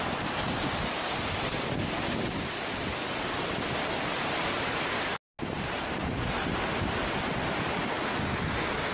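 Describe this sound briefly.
Steady rush of a mountain river running over rocks, with wind buffeting the microphone in uneven low thumps.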